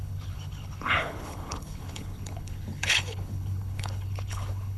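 A hooked gar thrashing at the kayak's side, with two brief splashes, the sharper one near the middle, over a steady low hum.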